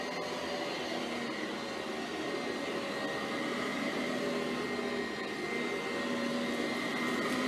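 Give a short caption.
Sanitaire SC887 commercial upright vacuum cleaner running steadily as it is pushed back and forth over carpet, its motor giving a constant high whine.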